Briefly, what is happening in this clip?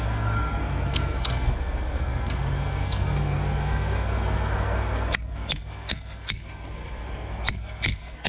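A hammer driving a plastic felling wedge into a saw cut in a large trunk to open the kerf.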